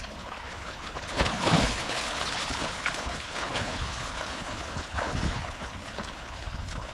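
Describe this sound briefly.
Water splashing.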